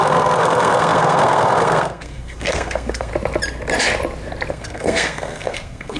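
Janome serger (overlock sewing machine) running at speed, stitching a jersey T-shirt edge with a steady, fast whir for about two and a half seconds, then stopping abruptly. After it come quieter scattered rustles and light knocks as the fabric is handled under a steam iron.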